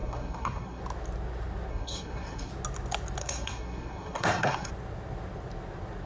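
Small plastic clicks and taps of cosmetic packaging being handled, a tube and a little container, with a louder double click a little after four seconds in.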